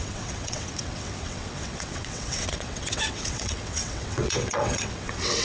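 Snap-ring pliers clicking and scraping on the retaining snap ring of a John Deere tractor's PTO shaft as the ring is worked off. Light scattered clicks, then a cluster of louder metal clicks and a short scrape about four to five seconds in.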